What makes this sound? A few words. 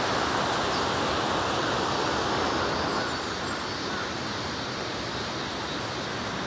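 river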